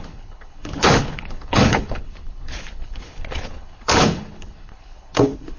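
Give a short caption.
Firewood logs knocking and thudding as they are handled and dropped.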